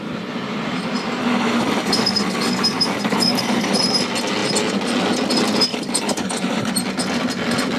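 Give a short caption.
Small gasoline engine of a two-stage walk-behind snowblower running steadily as the machine is driven through snow.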